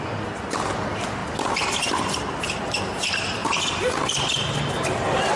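Tennis ball struck by rackets in a doubles point: a serve about half a second in, then a quick run of returns and volleys.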